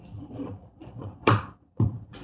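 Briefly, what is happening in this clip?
A corrugated plastic ball-return hose on a foosball table being pushed and twisted onto its fittings: a run of rubbing, scraping and sharp clicks as the ribbed plastic drags against the fittings and the wooden panels.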